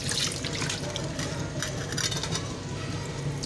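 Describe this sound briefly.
Wet scrubbing of a soapy tawa with a Scotch-Brite foam scourer, rubbing off the last burnt residue.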